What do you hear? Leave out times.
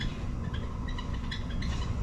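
Alexander Dennis Trident 2 Enviro400 double-decker bus on the move, heard from inside the passenger saloon.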